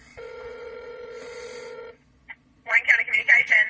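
Telephone ringback tone heard through a phone line: one steady ring of about two seconds, then a click as the call is picked up and a woman's voice answering.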